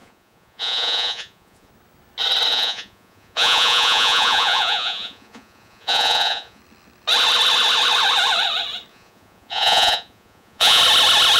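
Recorded horse whinnies and neighs played back through the horse bike's sound box, an amplifier recorder board with a paper-cone speaker, set off by a push button. Seven separate calls come in turn, some short and some about two seconds long, the long ones with a quavering pitch.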